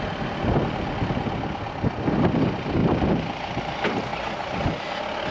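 Jeep's engine running as it drives along, with steady road and wind noise and irregular low rumbles.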